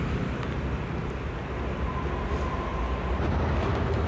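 Street traffic, mostly motorcycle engines running close by, getting louder toward the end.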